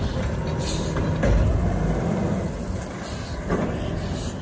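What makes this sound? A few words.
garbage truck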